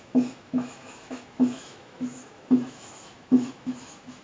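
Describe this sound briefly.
Marker pen writing on a wall-mounted whiteboard.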